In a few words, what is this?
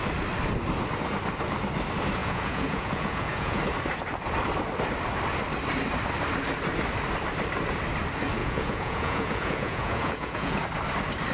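train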